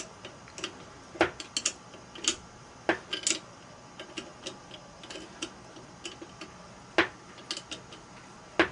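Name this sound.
wrench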